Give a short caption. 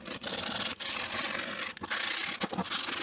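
Sandpaper rubbed by hand along the steel handles of old pincers, a fast run of scratchy back-and-forth strokes.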